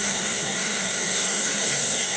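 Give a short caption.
Gravity-fed air spray gun hissing as it sprays white direct-gloss paint, trigger held for long passes with short breaks between them. A steady booth hum runs underneath.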